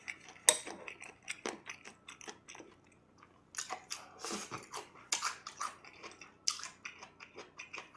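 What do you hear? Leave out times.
Close-miked chewing and wet mouth sounds of a person eating fried chicken, mixed with light clicks of metal tongs against the plate and bowl.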